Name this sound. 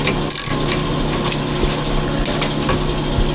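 ratchet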